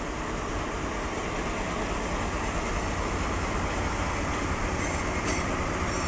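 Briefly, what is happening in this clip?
DE10 diesel-hydraulic locomotive's V12 diesel engine running as it rolls slowly alongside and draws to a stop, growing louder as it comes closer.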